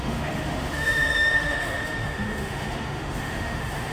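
Bombardier M5000 tram moving past along the platform, its continuous running noise joined about a second in by a steady high-pitched wheel squeal that lasts almost to the end.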